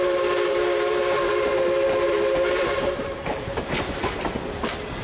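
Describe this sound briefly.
Steam whistle of Central Railroad of New Jersey 0-6-0 #113, a chord of several notes, sounding the grade-crossing signal: long, long, short, long. After the last long blast ends, the passenger cars' wheels clatter steadily over the rail joints as the train rolls past close by.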